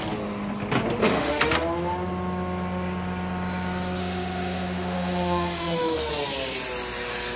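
Grapple truck's engine and hydraulic crane working. The engine speeds up about two seconds in as the grapple lifts and swings a load of lockers, holds steady, then drops back near the end. A few knocks and crunches about a second in as the grapple squeezes the lockers.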